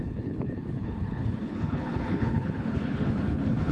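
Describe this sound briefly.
Tatra T3 tram approaching over street track, its low rumble of motors and wheels on the rails growing steadily louder.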